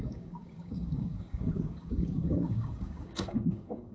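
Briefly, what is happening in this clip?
Water sloshing and lapping against a small sailboat's hull, low and uneven.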